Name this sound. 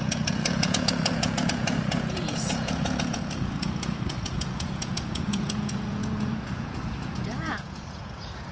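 leaf blower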